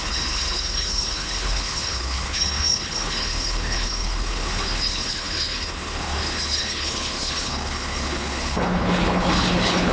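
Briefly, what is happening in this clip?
Small handheld electric power tool working a white carving, its whine wavering in pitch as it bears on the piece. The sound changes in character at a few points through the stretch.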